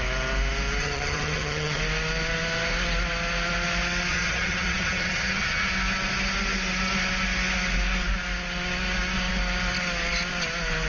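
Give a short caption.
Racing kart's two-stroke engine heard onboard, running hard around a lap.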